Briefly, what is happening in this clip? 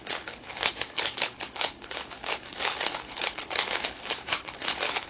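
Rapid, irregular clicking and clacking of a Meffert's 4x4 puzzle cube's layers being turned by hand in a speed solve.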